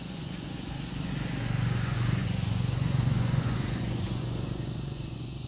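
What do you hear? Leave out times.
A motor vehicle passing close by.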